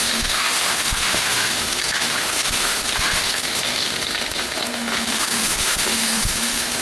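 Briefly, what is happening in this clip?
Shark Navigator XL upright vacuum running steadily while sucking up a pile of confetti, glitter and small debris, with many sharp clicks and rattles as the bits are pulled in.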